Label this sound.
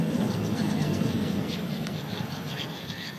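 bird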